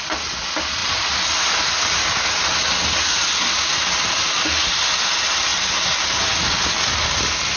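Mixed leafy-greens curry sizzling in a hot nonstick pan as a metal spoon stirs it, with a couple of clicks of the spoon against the pan in the first second. The sizzle cuts off suddenly near the end.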